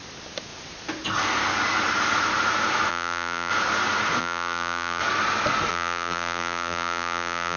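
Hoover Dynamic Next DXCC69IB3 washing machine starting its wash cycle: a couple of faint clicks, then about a second in a steady hiss of water rushing in as the machine begins to fill.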